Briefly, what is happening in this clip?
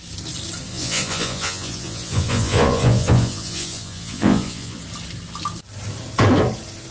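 Dishwashing at a stainless steel sink: pots, pans and utensils clanking against each other and the sink, with water running from the tap for much of it. The clatter comes in irregular bursts, some of them loud.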